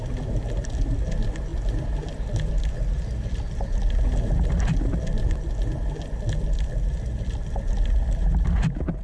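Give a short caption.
Running water of a rocky stream with a heavy low rumble that swells a couple of times, like wind on the microphone.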